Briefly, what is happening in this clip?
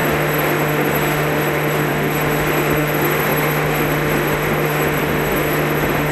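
Steady hiss with a constant low hum: the background noise of the recording, with no voice or other event.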